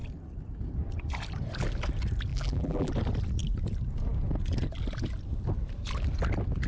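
Hands digging and scooping in wet tidal mud and shallow water, making repeated irregular squelches and splashes. A steady wind rumble on the microphone runs underneath.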